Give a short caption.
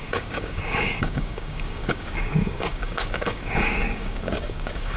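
Hard plastic action-figure parts clicking and tapping as a translucent effect ring is handled and fitted by hand: several sharp, separate clicks.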